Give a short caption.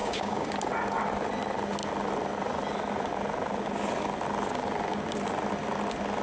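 Small metal clicks and taps as a screw and parts are handled inside a sheet-metal NAS chassis.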